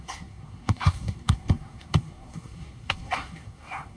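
Tablet pen tapping and clicking on the screen while writing numbers by hand: a dozen or so faint, irregular light taps, mostly from about a second in.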